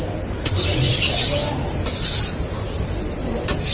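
Steel parang blade stroked across a coarse river-stone whetstone, giving a few scraping strokes of different lengths, the longest about a second in.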